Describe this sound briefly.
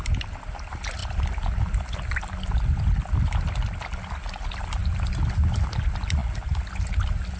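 Outdoor ambience on the water: uneven, gusty wind rumbling on the microphone, with faint water sounds and small scattered ticks.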